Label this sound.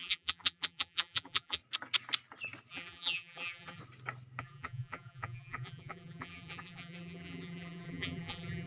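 francolin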